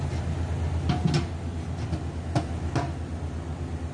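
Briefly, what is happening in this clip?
Gold powder and sanding sealer being stirred in a metal paint can with a flat wooden stick, over a steady low machine hum.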